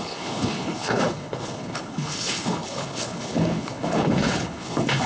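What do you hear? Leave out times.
Thin plywood wall panel being handled and flipped over: scraping and rubbing of wood on wood, with several sharp wooden knocks.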